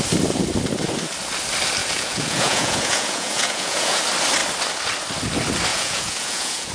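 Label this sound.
wind noise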